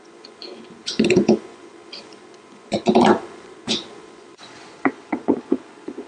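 Metal parts of a locking front hub clicking and clinking as they are handled and fitted together: scattered light knocks, the loudest in the middle, then a quick run of small clicks near the end.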